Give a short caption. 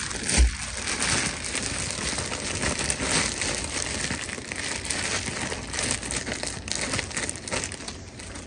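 Thin clear plastic bread bag crinkling as a loaf is slid into it and handled.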